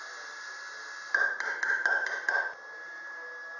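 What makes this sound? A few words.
hammer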